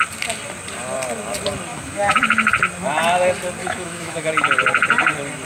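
Frog calling at night: three short, rapid pulsed trills, each about half a second long and a couple of seconds apart.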